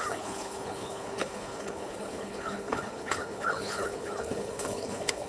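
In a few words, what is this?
bird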